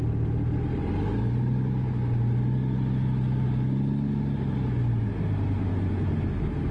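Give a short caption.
Boat engine running loud and steady on a tug working a barge.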